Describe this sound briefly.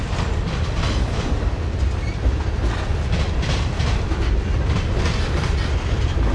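Freight train cars rolling past, wheels clattering on the rails over a steady low rumble.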